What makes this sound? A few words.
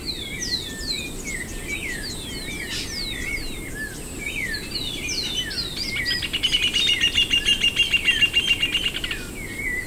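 birds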